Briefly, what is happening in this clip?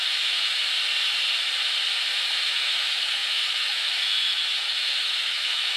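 Angle grinder with a thin cutting wheel running steadily while the side of the disc grinds the cut end coil of an air rifle mainspring flat, throwing sparks.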